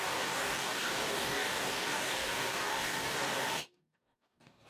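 Planishing hammer running steadily as a sheet-steel sill flange is fed through it against a flat lower die, flattening a bend without stretching the metal. It stops abruptly about three and a half seconds in, leaving faint clicks of the panel being handled.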